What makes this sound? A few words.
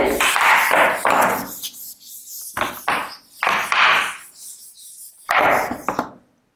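whiteboard eraser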